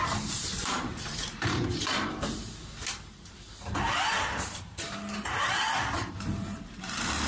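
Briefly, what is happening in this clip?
Computerised industrial sewing machine sewing a bathrobe pocket.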